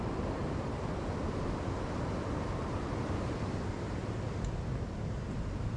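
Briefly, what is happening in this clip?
Fast-flowing mountain river.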